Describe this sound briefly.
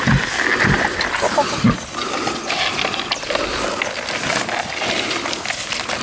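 Pig grunting and feeding at a trough.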